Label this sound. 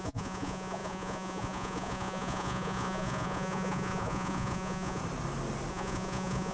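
traffic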